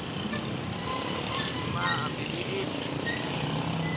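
Steady street traffic, motorcycle and car engines running, with a low engine hum growing stronger in the second half and a brief voice about two seconds in.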